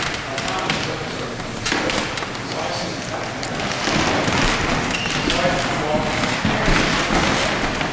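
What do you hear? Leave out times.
Indistinct background voices murmuring, with a few short, sharp taps and knocks scattered through.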